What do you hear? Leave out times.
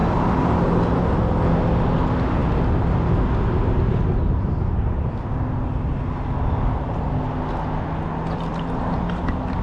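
Road traffic at a busy intersection.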